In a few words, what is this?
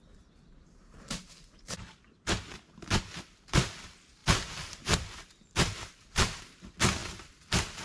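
blade strokes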